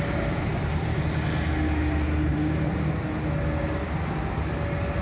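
Steady street traffic noise: the engines of motorcycles and cars running past in a continuous low rumble.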